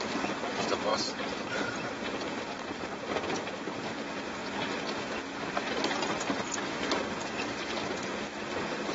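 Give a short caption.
A 4x4's engine and tyres on a stony desert track, heard from inside the cabin: a steady low hum with scattered small knocks and rattles.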